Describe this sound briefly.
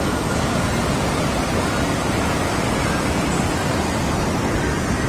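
Swollen, muddy river in flood rushing over boulders: a steady, loud whitewater rush.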